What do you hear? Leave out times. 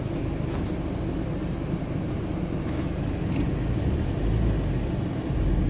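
Car driving slowly on a dirt road, heard from inside the cabin.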